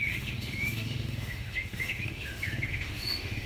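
White-rumped shama singing: a string of short whistled notes and quick gliding chirps, over a steady low rumble.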